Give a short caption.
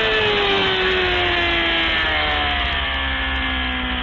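600cc racing motorcycle engine running at high revs.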